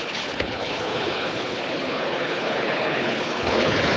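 A body thrown onto a judo-style mat lands with a thud about half a second in. Under it runs a steady rushing noise that grows slowly louder.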